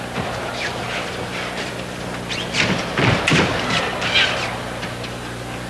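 Foil fencers' footwork on the piste: scattered scuffs and taps, with a brief cluster of sharp knocks about two and a half seconds in, over a steady electrical hum.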